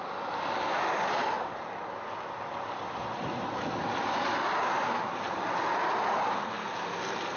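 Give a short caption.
Diesel-hauled passenger train passing close by: a long string of carriages running over the track.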